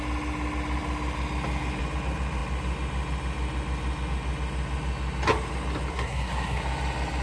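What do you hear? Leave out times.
JCB 86C-1 excavator's diesel engine running steadily while the boom, arm and bucket are worked and the upper structure slews.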